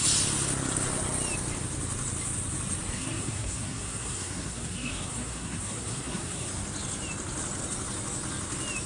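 A small bird repeating a short high chirp about every second and a half, over a steady low rumble.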